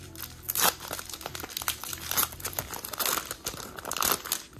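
Foil Pokémon booster-pack wrappers crinkling and tearing as packs are ripped open, a run of crackling rustles with louder bursts about half a second in, around the middle and near the end.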